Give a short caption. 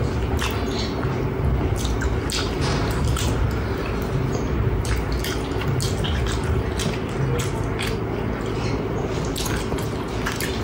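Eating sounds up close: fingers squishing and mixing rice and curry on steel plates, with chewing and lip smacks.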